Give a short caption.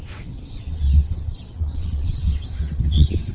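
Small birds chirping and singing throughout, with a few low rumbling thumps.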